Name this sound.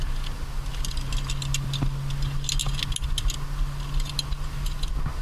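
climbing gear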